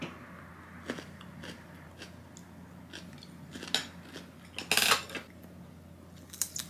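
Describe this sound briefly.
Eating and tableware sounds: chopsticks clicking against a clear plastic rice container, and bites into a sauce-coated fried chicken piece. Scattered sharp clicks.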